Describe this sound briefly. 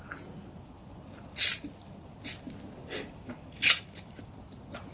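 Close-miked eating of crispy funchoza (glass noodles) with chicken: steady chewing with many small wet mouth clicks, and several louder sudden bursts.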